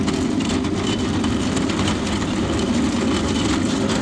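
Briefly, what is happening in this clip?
Steady vehicle rumble heard from inside: engine and road noise, strongest in the low end, with no clear changes.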